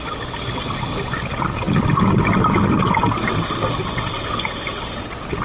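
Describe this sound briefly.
Scuba diver breathing through a regulator underwater, slow and regular.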